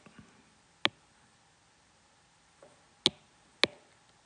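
Stylus tapping on a tablet screen: four sharp, separate clicks spread unevenly over a few seconds, with a few fainter ticks between them, over a quiet background.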